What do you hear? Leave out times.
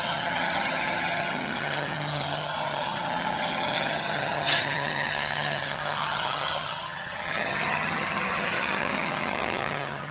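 Heavy diesel truck engine sound running steadily.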